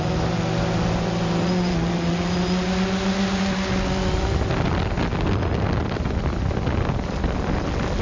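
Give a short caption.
Drone's electric motors and propellers whining, heard through the GoPro carried on the drone, as several steady tones that waver a little.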